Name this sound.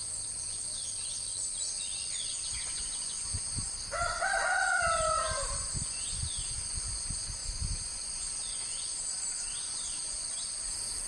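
rooster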